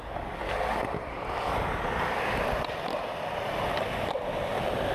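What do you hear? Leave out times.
Skateboard wheels rolling steadily over concrete, with a few sharp clacks of the board.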